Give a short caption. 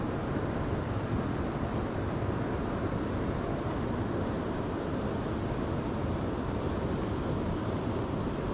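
Fast glacial river rushing over rocks, a steady full roar of water.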